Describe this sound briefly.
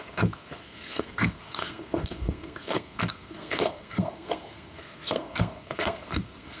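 Muse Tarot cards being shuffled by hand: faint, irregular clicks and soft snaps of card edges sliding and striking against each other.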